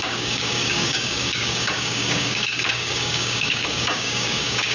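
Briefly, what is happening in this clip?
Wrench turning the nut on a bearing-puller tool's threaded rod, with many small metal clicks and scrapes over a steady hiss, as the needle bearing is pulled out of a Toyota 8-inch reverse clamshell differential carrier.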